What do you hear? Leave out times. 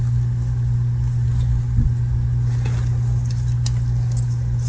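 A steady low hum, with faint scattered rustles and light ticks as strips of construction paper are handled and pressed into wet resin in a tray mold.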